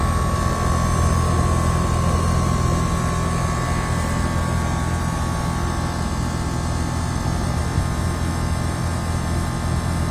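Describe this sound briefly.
Bryant Legacy Line 116B single-stage air conditioner condenser running: the steady airy whoosh of its top fan over a constant low hum.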